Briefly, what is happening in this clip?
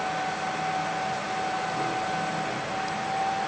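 Steady mechanical hum and whir inside a moving elevator car, with a constant high-pitched whine held throughout.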